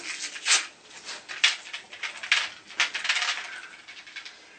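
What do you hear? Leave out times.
Small objects handled on a table: irregular crackling, rustling and light clicks.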